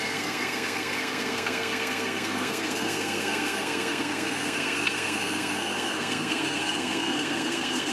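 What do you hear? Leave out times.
Metal lathe running while a twist drill in the tailstock bores into a spinning bar of hex steel: a steady machine hum under the grinding noise of the cut.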